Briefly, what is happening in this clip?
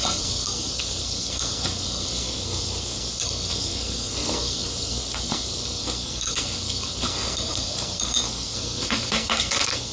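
Metal chopsticks lightly clicking against a ceramic rice bowl.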